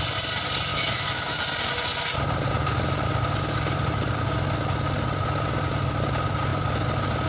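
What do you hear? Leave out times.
Homemade engine-driven circular saw bench running steadily while wooden planks are ripped through its blade.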